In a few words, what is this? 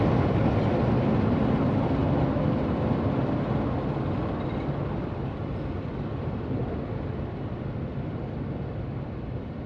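diesel locomotive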